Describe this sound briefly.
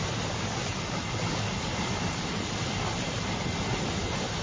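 MQ-8B Fire Scout unmanned helicopter's turboshaft engine running with its rotors turning: a steady turbine whine over a rushing noise.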